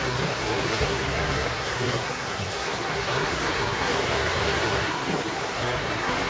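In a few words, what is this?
wind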